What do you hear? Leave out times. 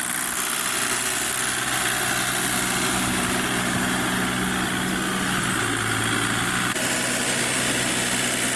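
Small Kubota tractor's diesel engine running steadily while it pulls a harrow through a rice paddy, its note drifting slightly in pitch.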